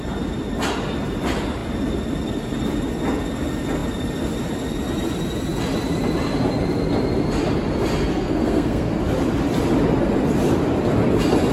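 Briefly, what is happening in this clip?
R46 subway train approaching through the tunnel and running into the station.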